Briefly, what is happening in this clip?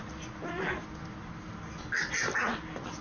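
Spring doorstop pawed and bitten by a pug puppy, snapping with sharp clicks.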